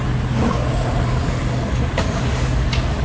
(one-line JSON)
{"title": "Escher Wyss, Zürich, Sound and the City - Sound and the City #13", "date": "2012-07-18 20:40:00", "description": "Mischnutzung einer urbanen Brache: Freizeitverhalten (Zirkus, Skating-Park), Indivualverkehr (Entsorgung von Abfall), umgeben von Verkehrs- und Naturgeräuschen (Grillen). An der stadtseitigen, der Pfingstweidstrasse zugewandten Ecke der Stadionbrache Hardturm befindet sich eine freistehende Betonwand. Sie dämmt und streut die Verkehrsgeräusche der vielbefahrenen Strasse. In den Vordergrund geraten die Geräusche einer Skating-Anlage. Im Hintergrund sind Musik und Publikumsgeräusche eines temporär angesiedelten Zirkus zu hören: Ein Auto fährt heran, um Müll zu entsorgen, die Tür wird zugeschlagen. Es entsteht eine stark schizophonisch eingefärbte Atmosphäre.\nQuellen: Auto, Strassenlärm, Musik, Applaus, Skateboard, Stimmen, Rufe, Grillen\nSonic Effects: anamnesis, drone, metamorphosis, repetition, schizophonia\nArt and the City: Karsten Födinger (Untitled, 2012)", "latitude": "47.39", "longitude": "8.51", "altitude": "401", "timezone": "Europe/Zurich"}